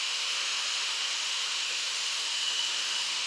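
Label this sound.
pressure cooker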